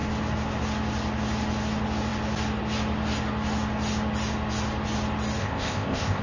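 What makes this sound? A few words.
scrubbing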